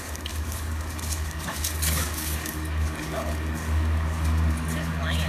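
A dog gives a single short, high yip near the end, the loudest sound here, over a steady low rumble on the microphone.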